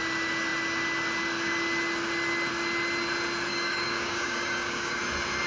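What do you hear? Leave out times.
Handheld electric air pump running steadily as it blows air into an inflatable vinyl paddling pool, its motor hum rising slowly in pitch.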